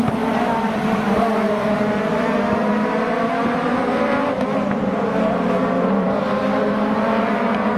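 A bunch of Aussie Racing Cars racing past together, several engines at high revs heard at once, their overlapping notes wavering up and down in pitch as they run through a corner.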